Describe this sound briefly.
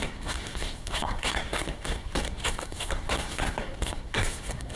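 A Starseed Oracle card deck being shuffled by hand: a quick, uneven patter of sharp card slaps and flicks.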